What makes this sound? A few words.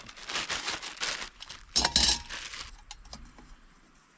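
cook set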